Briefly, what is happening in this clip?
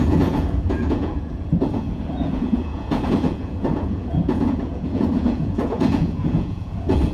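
Inside a Hanshin 1000 series train pulling out and gathering speed. The low running rumble grows louder, and the wheels clack over rail joints more and more often as the train speeds up.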